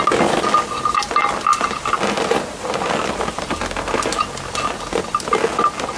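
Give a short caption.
Latex balloons squeaking and rubbing as they are handled, while a long thin twisting balloon is wrapped tight to tie the garland on. Irregular short squeaks at much the same pitch, mixed with light taps and clicks.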